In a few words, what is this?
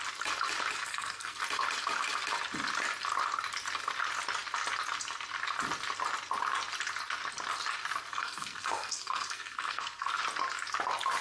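frying pan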